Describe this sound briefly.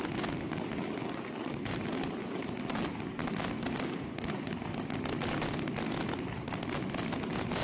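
A dense barrage of aerial firework shells bursting in rapid succession, the reports crowding into a continuous rumble: the closing barrage of a fireworks display.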